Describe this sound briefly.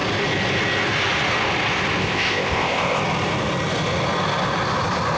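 Bombardier Global Express business jet's Rolls-Royce BR710 turbofans passing close on landing.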